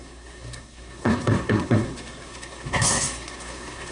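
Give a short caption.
A wooden spoon stirs thick stew in a stainless steel pot with soft scraping ticks.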